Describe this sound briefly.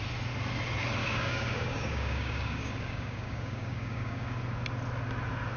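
Road traffic passing.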